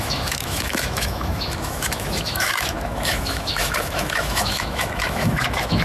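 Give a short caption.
Giant panda biting and chewing bamboo shoot.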